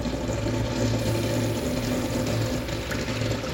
Sound effects > Objects / House appliances
A urinal flushing.